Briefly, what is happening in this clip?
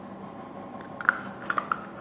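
Hard plastic clicks and taps as a coiled charging cable is pressed into a small plastic Apple Watch charger holder and its cover is fitted on.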